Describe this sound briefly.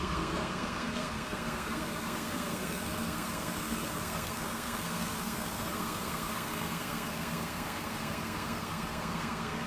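A machine running steadily with an even hum and hiss.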